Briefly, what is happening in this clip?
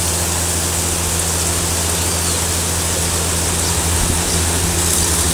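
Steady rush of a shallow river flowing over rocks and a small weir, with a constant low rumble underneath.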